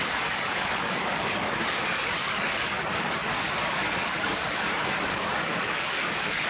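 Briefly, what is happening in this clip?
Steady rushing noise of skiing downhill: wind buffeting the microphone, with skis sliding and scraping over groomed snow.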